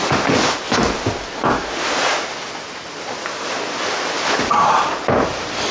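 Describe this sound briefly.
Rustling of a heavy nylon parka and winter gear being taken off, with scattered knocks and clicks as mitts and a hat are hung on wall hooks.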